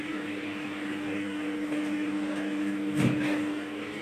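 A steady electrical motor hum, like a running fan, with a single short knock a little after three seconds in.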